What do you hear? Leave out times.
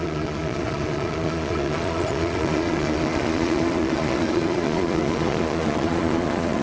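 Class 08 diesel shunter's engine running as it approaches hauling carriages, a steady drone growing louder.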